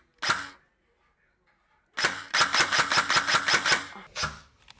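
G&G RK74 airsoft electric gun (AEG) firing: two single shots about half a second apart, then a rapid full-auto burst of nearly two seconds, then one more single shot near the end.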